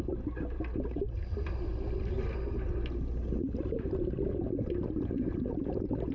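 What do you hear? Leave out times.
Underwater sound picked up by a camera inside a shark cage: a steady low rumble and bubbling wash from the divers' air, with scattered small clicks.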